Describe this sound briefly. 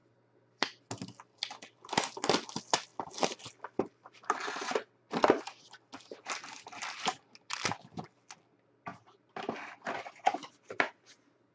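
Foil trading-card pack wrappers being torn open and crinkled, in repeated bouts of crackling with short pauses between.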